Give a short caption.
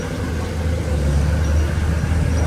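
Diesel engines of working hydraulic excavators, a Caterpillar and a Hyundai, running with a steady low drone, broken by a few sharp knocks.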